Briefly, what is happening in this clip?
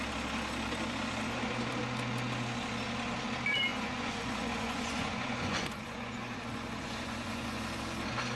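Garbage truck's diesel engine running close by.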